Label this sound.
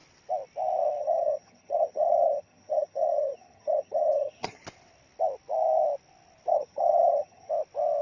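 dove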